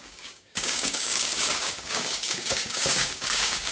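Plastic food packaging crinkling and rustling as bags of frozen chicken and naan are handled and pulled out of a cardboard box, starting about a second in.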